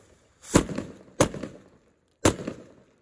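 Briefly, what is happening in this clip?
Small paper-wrapped Diwali firecracker bombs going off one after another on concrete.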